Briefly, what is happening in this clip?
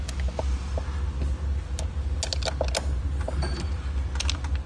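Metal clinks and taps of a spark plug socket and extension as a new spark plug is lowered into the plug hole and threaded in by hand.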